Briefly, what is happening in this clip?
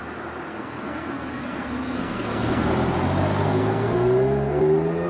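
Street traffic in several short clips: vehicles driving past, with one engine accelerating.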